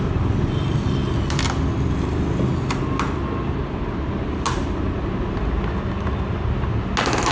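Plastic clips of an HP laptop's bottom cover snapping loose as the cover is pried off with a screwdriver: sharp single clicks every second or so, then a quick run of several snaps near the end.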